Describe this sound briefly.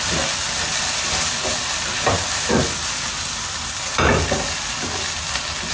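Vegetables sizzling in a hot pan as they are stirred, with a few loud knocks of a utensil against the pan.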